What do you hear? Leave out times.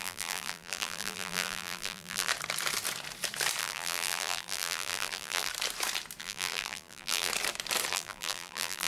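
Plastic courier mailer bag being slit with a utility-knife blade and opened by hand.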